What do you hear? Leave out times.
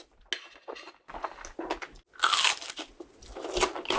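Close-miked mouth sounds of eating fried egg curry with rice.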